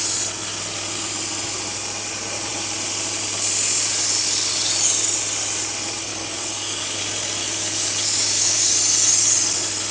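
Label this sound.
belt grinder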